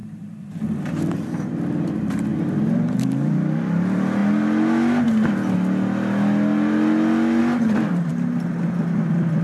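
Dodge Ram SRT-10's Viper-derived 8.3-litre V10 accelerating hard from low speed, heard from inside the cab. The engine note rises steeply, drops twice as the truck shifts up, about five and seven and a half seconds in, then holds steady.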